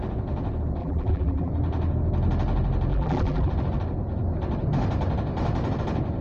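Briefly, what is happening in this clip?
Double-decker bus driving along, heard from inside on the upper deck: a steady engine and road rumble with irregular rattling and knocking of the bodywork and windows.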